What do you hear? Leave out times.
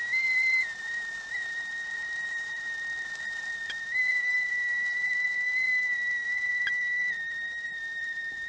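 Whistling teapot on the boil: one steady high whistle over a hiss of steam, its pitch wavering slightly and stepping a little up or down now and then.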